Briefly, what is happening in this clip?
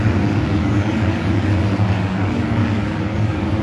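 Several motocross bikes' engines running hard in a dense, steady mix.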